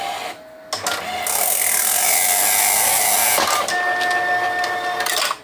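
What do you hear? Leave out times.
DataCard SD260L ID card printer printing the back side of a card.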